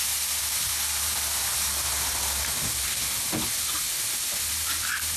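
Bacon strips sizzling on a hot ridged grill pan, a steady frying hiss, with a few short clicks about two-thirds of the way through and near the end.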